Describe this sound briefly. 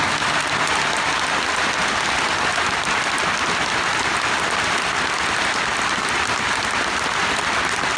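Large concert audience applauding steadily, a dense clatter of many hands clapping.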